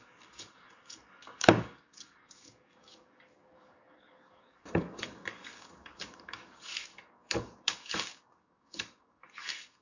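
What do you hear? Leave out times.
Fluffy slime being poked, pressed and folded by hand in a plastic bowl: a run of sticky clicks and pops.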